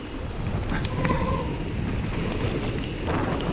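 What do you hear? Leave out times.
Wind rushing over the microphone and the rolling rattle of a mountain bike descending a rough trail, with a few short high-pitched squeals now and then.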